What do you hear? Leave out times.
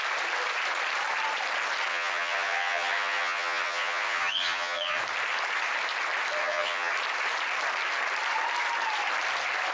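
Concert audience applauding steadily.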